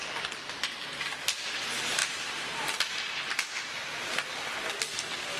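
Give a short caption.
Ice hockey play in a rink heard from the stands: a steady scraping rumble of skates on the ice, cut by many sharp clacks of sticks and puck.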